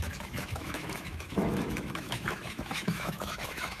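A pug panting, with many quick clicks and patter from its paws.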